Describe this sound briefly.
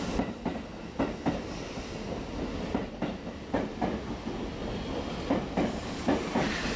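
JR Central 371 series electric train passing through a station without stopping. Its wheels click over the rail joints in a run of repeated clicks under a steady running noise, which grows louder as the train comes alongside.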